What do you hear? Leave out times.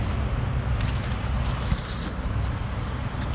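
Carrier Round One heat pump outdoor unit running: a steady low hum with a haze of air noise over it. A few light clicks come through as the camera is handled close to the cabinet.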